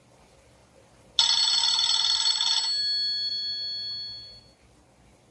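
A short stock alert tone from a Nokia 2680 slide's loudspeaker, starting about one and a half seconds in. It is a loud, bright burst of many high tones for about a second and a half, then a few held high notes that fade out about five seconds in.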